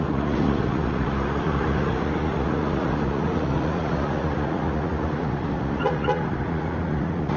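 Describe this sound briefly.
Diesel dump truck pulling away.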